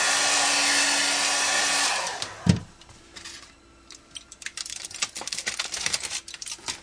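Handheld hair dryer blowing steadily, warming masking tape so it lifts without leaving residue; it cuts off a little over one and a half seconds in. A thump follows, then scattered crackling as blue masking tape and aluminium-foil backmasking are peeled off a painted motorcycle body part.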